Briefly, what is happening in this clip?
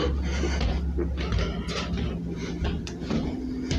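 Handling noise as a DVD is lifted and turned over in the hand: a run of clicks and knocks.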